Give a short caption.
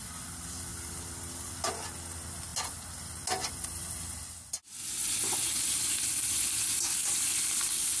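Cubes of beef fat sizzling as they render in a coated wok, stirred with a flat wire whisk that clicks and scrapes against the pan.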